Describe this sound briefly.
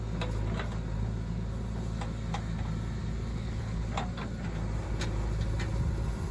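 JCB 3DX backhoe loader's diesel engine running steadily under hydraulic load as the backhoe arm digs.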